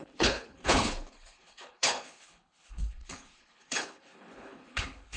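Knocks and clunks of a wooden sink cabinet and boards being shifted and fitted in a small room. About eight sharp knocks come at irregular spacing, with handling noise between them.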